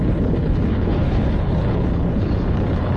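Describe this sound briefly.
Fishing boat's engine running steadily, a low even hum, with wind buffeting the microphone.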